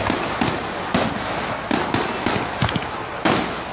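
Fireworks going off: about ten sharp bangs and cracks at irregular intervals over a steady hiss, the loudest about three and a half seconds in.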